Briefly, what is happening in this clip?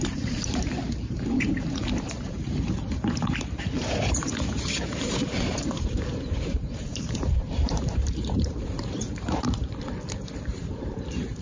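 Water sloshing and splashing around a rubber inner-tube float as it moves through flooded reeds, with scattered knocks and rubbing sounds.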